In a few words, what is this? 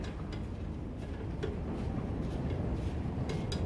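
wheel spokes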